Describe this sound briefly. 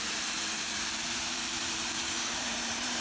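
Air rushing out of the holes of a concrete vent in the ground, a loud steady hiss.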